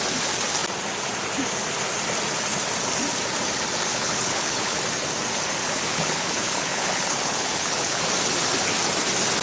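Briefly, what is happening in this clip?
Water steadily splashing and rushing down a landscaped stone waterfall feature, spilling over tiers of rock into a pool.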